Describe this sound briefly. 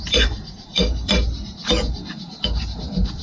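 Metal spoon and fork clinking and scraping against a ceramic plate of rice, in irregular strokes.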